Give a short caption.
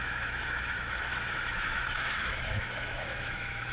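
Side-by-side UTV engine running steadily at low speed as the machine churns through deep mud and water.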